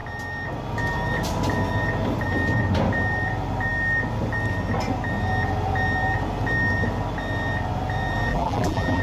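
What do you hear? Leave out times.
Heavy machine's reverse alarm beeping in a steady, regular rhythm over the low running of its diesel engine, with a few scattered knocks.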